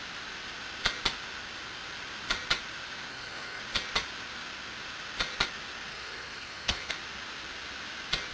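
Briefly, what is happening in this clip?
Failing IDE hard disk drive clicking.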